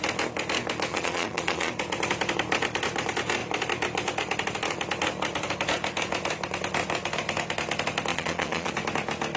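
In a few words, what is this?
motorcycle engine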